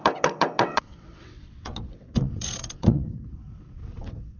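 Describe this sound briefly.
Ratchet wrench clicking as it is swung back and forth on a fitting.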